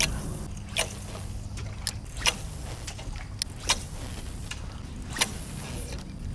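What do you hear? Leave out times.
Kayak under way on its motor: a steady low hum.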